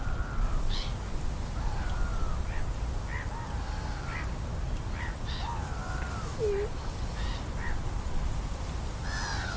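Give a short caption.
Birds calling over and over with crow-like caws, short calls scattered throughout, over a steady low rumble.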